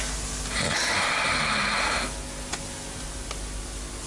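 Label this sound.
bedclothes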